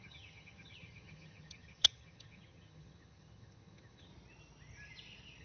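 A single sharp, short crack a little over one and a half seconds in, from an RG 14 .22 revolver firing an Aguila Super Colibri round that has no powder and is driven by its primer alone, so the shot is very low noise. A fainter click comes just before it.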